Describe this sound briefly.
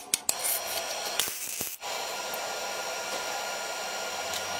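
A small electric motor or power tool running steadily with a whine.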